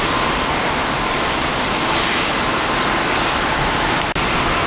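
Steady roar of jet airliner engines with a faint steady whine over it. There is a brief dropout about four seconds in.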